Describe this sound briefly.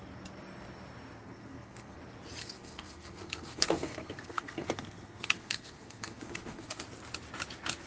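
Fillet knife cutting down along a small largemouth bass's backbone on a cutting board.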